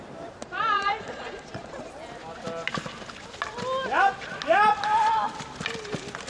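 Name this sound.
voice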